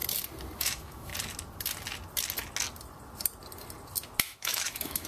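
Screwdriver working the float bowl screws on a 2001 KTM 125 SX carburetor, making a run of irregular sharp metallic clicks and scrapes.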